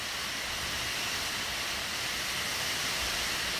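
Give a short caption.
Heavy rain falling steadily, an even hiss.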